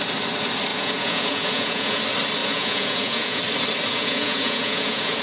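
Dense, steady hiss of rapid counts from a proportional counter tube picking up x-rays given off by a large transmitting tube with about 10 kV on its anode. It swells just after the start and then holds level.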